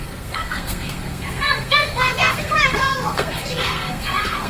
鳳雛公園, Da’an Dist. - Children in playground
Children in playground, Traffic Sound, in the Park
Sony PCM D50+ Soundman OKM II